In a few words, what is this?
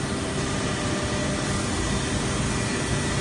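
CNC machine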